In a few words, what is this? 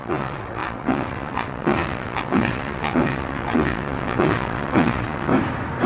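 steam locomotive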